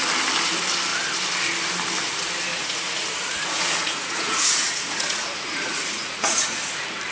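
Boiled black chickpeas being stirred into a simmering gravy in a stainless-steel pan: a steady low sizzle and bubble. A few short scrapes and taps of the spatula against the pan come in the second half.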